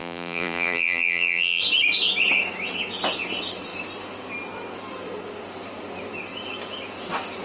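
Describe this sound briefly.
Small birds chirping and singing from a bird video played through a TV's speakers.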